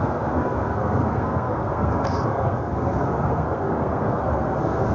Sound effects > Natural elements and explosions
Winchester Wind ambience
Ambient recording of light wind in the wires with very distant traffic. Recorded on a night hike on a hillside just outside of Winchester, UK on a Samsung Galaxy Phone. It was a windy evening with light rain and the wind was just humming in the electricity wires above.
atmosphere, field-recording, traffic